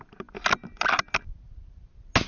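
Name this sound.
rifle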